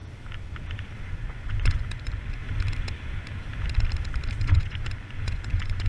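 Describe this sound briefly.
Mountain bike descending a dirt singletrack at speed: wind rumbling on the camera microphone, with the rush of tyres on dirt and frequent sharp clicks and rattles from the bike over the rough trail.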